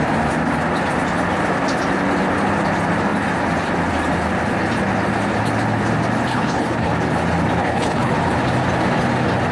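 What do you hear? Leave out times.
Steady rumbling background noise with a low hum.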